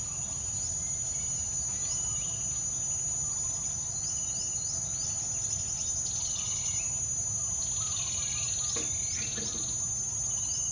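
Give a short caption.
Steady high-pitched insect drone with birds chirping over it.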